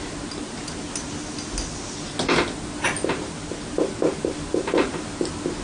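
Marker pen writing on a whiteboard: a string of short, irregular squeaks and taps as letters are drawn, starting about two seconds in.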